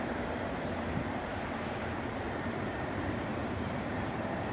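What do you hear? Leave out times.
Airbus A380's four Rolls-Royce Trent 900 turbofan engines running at taxi power as the airliner taxis, a steady jet rumble and hiss.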